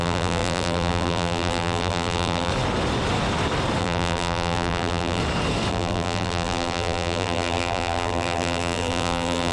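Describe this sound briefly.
Onboard sound of a fifth-scale RC rally car running at speed on a road. A steady loud rush of wind and tyre noise runs throughout. Over it the motor's pitch rises several times as the car accelerates and drops off in steps, as it runs up through its two-speed gearbox.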